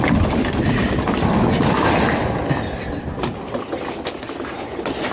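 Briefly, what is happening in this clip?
Seven-week-old Pomsky puppies playing on a wooden deck: scattered light clicks and knocks of small paws and plastic balls on the boards.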